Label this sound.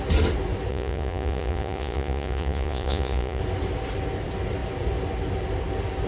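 mechanical hum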